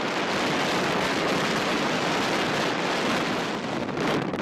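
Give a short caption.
Strong sea wind blowing across the microphone.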